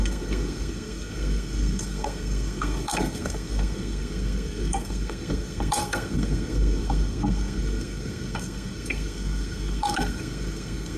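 Sparse small clicks and taps as a flavour-drop dropper bottle is handled over a cup of ice water, about eight scattered ticks over a faint low hum.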